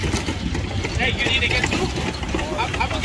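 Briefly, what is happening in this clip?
Voices talking in the background over a steady low rumble.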